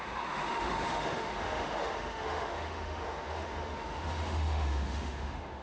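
Long Island Rail Road diesel push-pull train of bilevel coaches passing an elevated station platform at speed. Its wheels and cars rush by with a steady roar, building over the first second, and a deep rumble is loudest about four and a half seconds in.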